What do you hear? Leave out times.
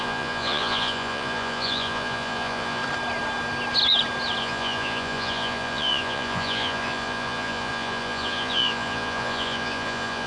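Goslings peeping.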